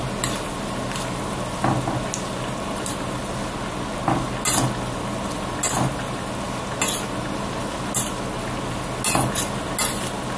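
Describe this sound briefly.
Metal spoon clinking and scraping against a stainless steel frying pan while stirring a vegetable stir-fry, in light, irregular taps.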